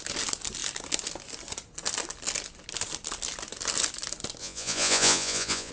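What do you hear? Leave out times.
Plastic packaging crinkling and rustling in long bursts as a pouch is unwrapped and cut free with scissors, with a few sharp clicks along the way.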